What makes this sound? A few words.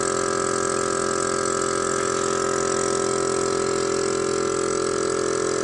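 vacuum pump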